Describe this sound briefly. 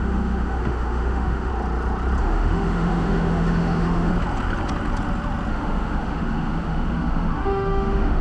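Emergency vehicle siren wailing in slow rises and falls.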